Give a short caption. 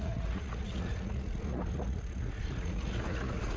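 Mountain bike riding down a rough dirt trail: steady wind rumble on the camera microphone and rattling clicks from the bike.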